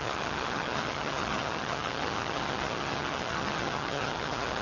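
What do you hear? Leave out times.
Heavy rushing water from the Låtefossen waterfall.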